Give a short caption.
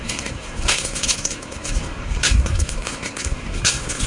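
Clear plastic jewellery packets rustling and crinkling as a hand sorts through them in a cardboard box, in irregular sharp crackles with a low handling rumble underneath.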